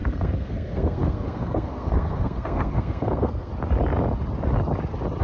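Wind buffeting the microphone on a moving motorcycle, a loud gusty rush over the low running noise of the bike and road.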